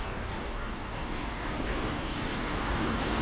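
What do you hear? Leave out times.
City street ambience: a steady low rumble of road traffic.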